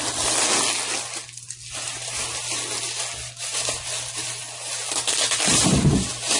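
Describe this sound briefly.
A bag of yarn being handled and opened, crinkling and rustling in irregular bursts.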